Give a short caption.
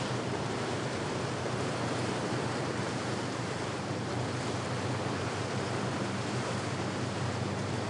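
Cruisers 560 Express motor yacht running at speed, its engines a steady low drone under the loud rush of its wake and surf, with wind on the microphone.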